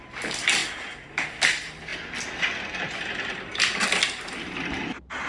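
A plastic ice-cube tray full of water being handled and carried: a run of short clattering knocks and rattles, then a steady hiss for the last second.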